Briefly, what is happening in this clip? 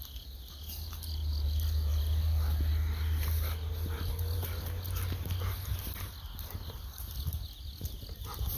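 Autumn insects trilling steadily, with scattered footsteps on a path.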